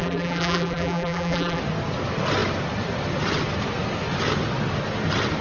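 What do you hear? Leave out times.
Pachinko parlour din: a steady rush of noise from the machines and their steel balls.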